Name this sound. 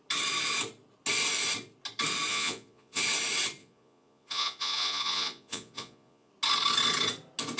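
servo motor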